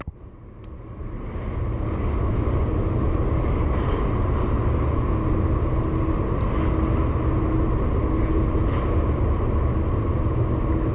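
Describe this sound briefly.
Steady low mechanical drone with a faint hum running through it, like an engine or machinery running.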